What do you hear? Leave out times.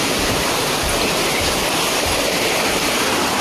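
Steady rushing of flowing water, as from a stream or waterfall.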